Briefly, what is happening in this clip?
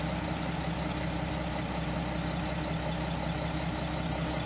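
Mack E7 12-litre inline-six turbo diesel of a dump truck running.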